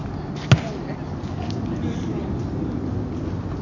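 A single sharp thump about a second in, much louder than anything else, over a steady outdoor background rumble.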